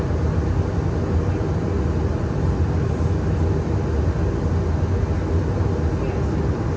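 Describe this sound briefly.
Cabin noise of a Jetstar Airbus A320-200 in flight: a steady, loud rumble of engine and airflow.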